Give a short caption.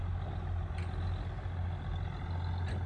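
Heavy construction machine's diesel engine running loud and steady.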